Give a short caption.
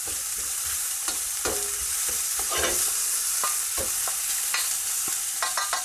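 Sliced onions and mushrooms sizzling in oil in a stainless steel frying pan.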